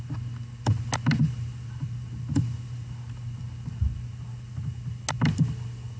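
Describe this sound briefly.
Computer mouse clicking, about a dozen short sharp clicks at irregular intervals, some in quick pairs, over a low steady hum.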